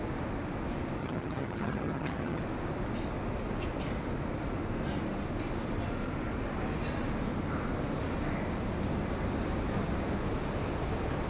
Enter the hall from the station to the station platform, Train arrived, Zoom H4n+ Soundman OKM II